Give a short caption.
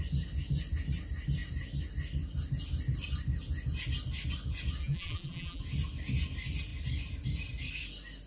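Takamura Chromax knife blade stroked back and forth on a wet Suehiro Cerax #1000 water stone, first in quick continuous strokes.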